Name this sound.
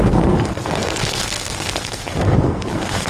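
gym chalk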